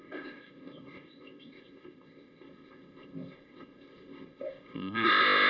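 A cow moos once, about four and a half seconds in: a loud call of about a second whose pitch rises and falls.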